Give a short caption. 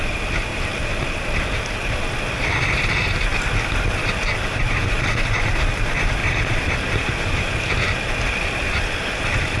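Road bike riding along asphalt, heard from a handlebar-mounted camera: a steady rush of wind and tyre noise.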